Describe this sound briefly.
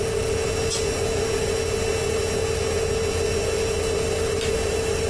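Dell PowerEdge R210 II 1U rack server running steadily as it finishes booting: a steady fan hum with one clear mid-pitched tone over a light hiss.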